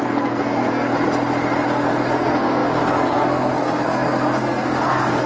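Miniature ride-on locomotive's engine running steadily as the train rolls along its track: an even engine hum over continuous running noise.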